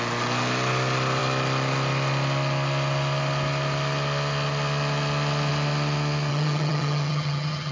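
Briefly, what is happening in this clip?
1974 Mercury 110 9.8 hp two-stroke twin outboard motor opened up from low speed.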